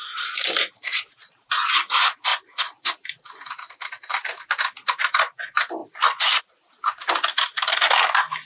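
Scissors cutting through a sheet of stiff cardboard, an uneven run of short snips with brief pauses.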